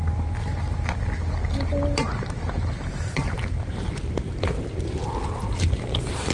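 A wooden spatula stirring large prawns in a metal wok of simmering soup over a wood fire, with scattered sharp clicks and knocks; two louder knocks come near the middle.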